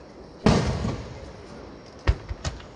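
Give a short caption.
Aerial firework shells bursting.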